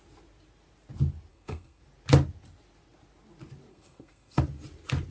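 A deck of tarot cards handled on a tabletop: a few short knocks as the deck is tapped and set down on the table, in two groups, the loudest about two and a half seconds in, with faint card rustling between.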